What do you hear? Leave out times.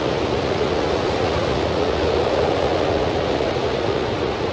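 Steady rain falling on wet paving, an even, unbroken wash of sound.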